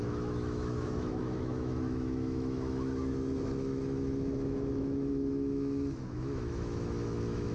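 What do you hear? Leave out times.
Rusi Macho 150 motorcycle's stock 150 cc single-cylinder engine, fitted with a 30 mm carburettor, running under acceleration.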